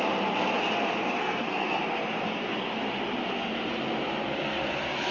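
A pack of NASCAR Camping World Truck Series race trucks' V8 engines running together in a loud, steady drone, easing slightly midway and swelling again near the end as the field comes by.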